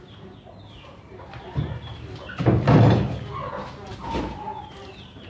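A thin cut wooden board panel set down on a wooden workbench: a knock about one and a half seconds in, then a louder thud a second later. Small birds chirp throughout.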